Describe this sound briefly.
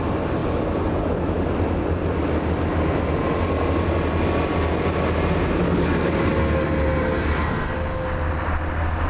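Large diesel farm tractors driving past one after another along a tarmac road, their engines a steady low drone.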